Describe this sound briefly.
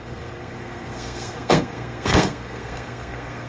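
Three short, sharp knocks.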